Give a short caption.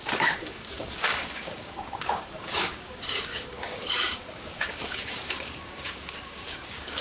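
Hands scraping and rubbing the rough edge of a freshly cast cement plant pot, with small chips and grit clicking and knocking. The scrapes and clicks come irregularly, with a few louder scraping strokes.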